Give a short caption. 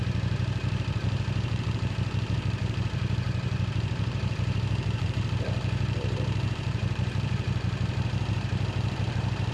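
Motorcycle engine running at a steady, unchanging speed.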